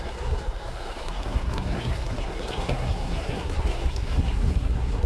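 Steady rush of river current swirling around a wading angler's legs, loud and close to the microphone.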